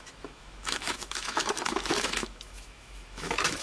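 Plastic shrink-wrap crinkling and rustling as hands handle film-wrapped tins of tomato concentrate. It comes in two spells: a longer one about half a second in and a short one near the end.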